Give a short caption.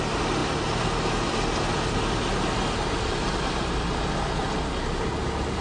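A car driving through floodwater, heard from inside the cabin: steady engine and road noise with an even hiss, no distinct knocks or splashes standing out.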